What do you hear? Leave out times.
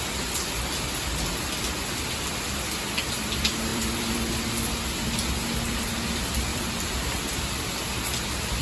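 Heavy rain pouring steadily, with scattered drops ticking on a porch railing.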